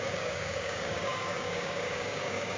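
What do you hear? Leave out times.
Steady hiss of chopped vegetables and tomatoes frying in oil in a pressure cooker.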